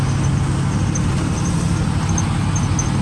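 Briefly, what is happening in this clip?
GMC 370 V8 engine of a 1958 Chevrolet 3600 truck running at a steady cruise, heard from inside the cab as a constant low drone with road noise, and faint irregular high-pitched ticks.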